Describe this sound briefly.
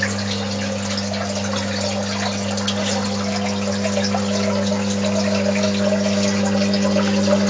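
Aquarium sump equipment running: a steady electric hum from the pumps and protein skimmer, with water trickling and splashing over it.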